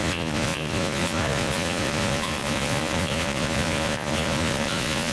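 Fried rice sizzling in a large wok, stirred and tossed with a metal ladle and spatula that scrape against the pan, over a steady hum.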